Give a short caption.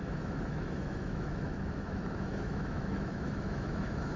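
Inside the cabin of a Subaru Impreza STI with its turbocharged flat-four pulling at high speed: a steady engine drone over road and wind noise.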